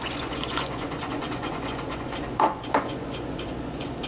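Water poured into a hot frying pan of fried corn kernels and beans, the mixture then sizzling and bubbling steadily with fast crackling ticks. Two short knocks a third of a second apart come about two and a half seconds in.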